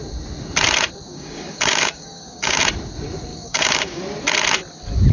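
Nikon D500 DSLR shutter firing in six short rapid bursts, about one burst a second, each a quick string of clicks. A low thud about five seconds in.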